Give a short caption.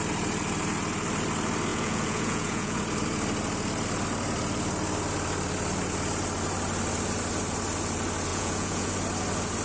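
Ford 3600 tractor engine running steadily under load, driving a haramba thresher that is threshing mustard.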